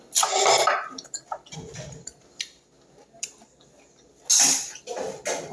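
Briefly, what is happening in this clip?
A person's voice in a few short bursts, one of them noisier and cough-like, with faint small clicks and taps of eating by hand at the table in between.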